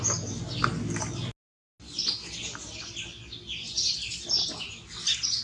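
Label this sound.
birds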